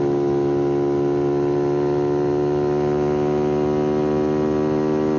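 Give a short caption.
Honda Grom's 125 cc single-cylinder four-stroke engine at high revs on track.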